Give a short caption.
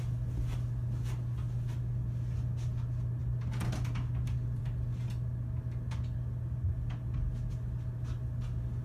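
Room tone.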